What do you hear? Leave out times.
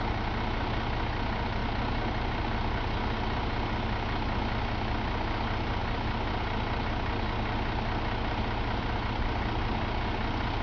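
2007 Mercedes-Benz MBE4000 inline-six diesel engine idling steadily, heard close up in the truck's engine bay.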